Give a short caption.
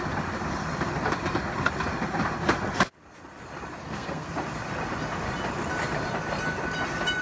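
1901 NA class 2-6-2 narrow-gauge steam tank locomotive running under steam, heard from close behind it, with the carriages' wheels clattering over the track.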